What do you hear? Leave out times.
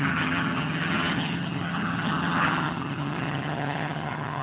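Packard-built Merlin V-12 engines of P-51 Mustangs in three takes. In the first, one runs at takeoff power on its roll, its pitch falling as it passes.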